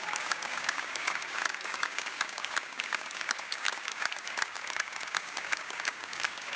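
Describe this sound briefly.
Audience applauding steadily, with many single claps standing out.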